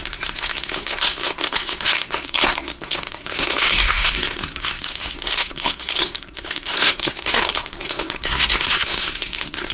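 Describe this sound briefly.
Foil wrappers of hockey card fat packs being torn open and crumpled by hand: a continuous crinkling full of sharp crackles, swelling in uneven louder spells.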